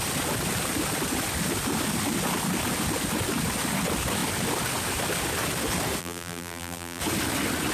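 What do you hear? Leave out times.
Steady rushing wind and road noise from a moving vehicle, buffeting on the microphone.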